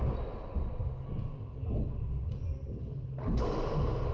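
A racquetball rally: the ball cracking off racquets and the court walls several times, each hit ringing in the enclosed court, the loudest about three and a half seconds in.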